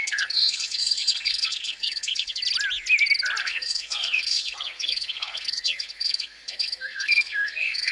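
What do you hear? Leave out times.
Outdoor nature ambience.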